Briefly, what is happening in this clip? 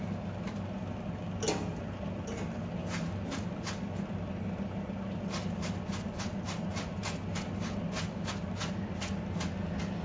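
Wire mesh skimmer clinking and scraping against a steel kadai as fried raw-banana chips are scooped out of the oil, many sharp clicks over a steady low hum. The oil has stopped sizzling, the sign that the chips have lost their water and turned crisp.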